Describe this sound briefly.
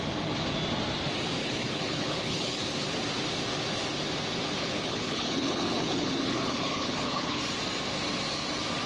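Rotary friction welding machine running through a weld: a steady, dense machine noise while the joint is heated red-hot by friction.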